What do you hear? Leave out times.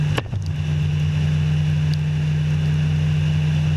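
Bass boat's outboard motor accelerating hard at take-off.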